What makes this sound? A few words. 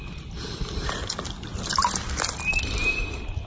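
bird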